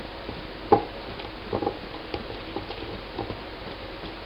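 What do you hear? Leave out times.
Fingers mixing dry ground spices in a ribbed glass bowl: faint, irregular light taps and scrapes against the glass.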